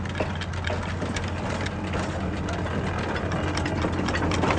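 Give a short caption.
Shay No. 4 geared steam locomotive passing close by: a rapid, even chuffing from its exhaust and the clatter of its geared drive.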